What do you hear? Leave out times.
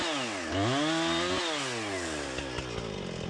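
Two-stroke chainsaw running at high revs and cutting wood.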